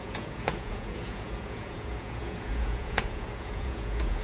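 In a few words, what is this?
screwdriver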